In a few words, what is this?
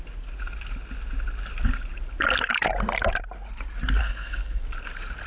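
fish splashing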